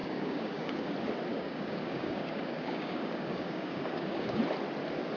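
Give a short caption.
Fast mountain river rushing, a steady even sound of running water.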